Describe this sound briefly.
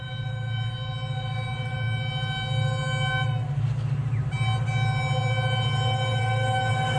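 Pakistan Railways HGMU-30 diesel locomotive sounding its horn in two long blasts over a low engine rumble.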